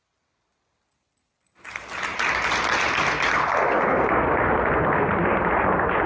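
Silence, then audience applause starts suddenly about one and a half seconds in and keeps going steadily, a dense patter of many hands clapping.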